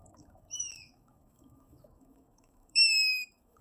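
African grey hornbill giving two plaintive whistles, each sliding slightly down in pitch; the first is short, the second, about three seconds in, is longer and louder.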